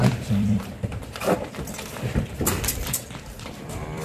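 Holstein cattle giving two short, low moos near the start, followed by a few scattered sharp knocks.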